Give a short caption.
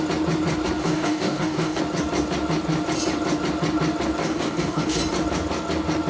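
CNY E960 computerised embroidery machine stitching out a design: the needle running at a fast, even rhythm over the steady hum of its motor.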